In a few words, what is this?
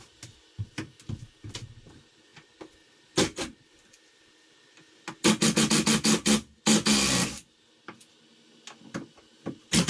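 power drill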